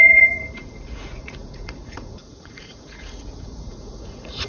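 A single bright bell-like chime right at the start, dying away within about half a second, then faint small clicks and nibbling sounds as a cat takes a treat from a hand.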